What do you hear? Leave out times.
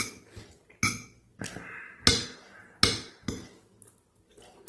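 Close-miked eating of soft boiled vegetables.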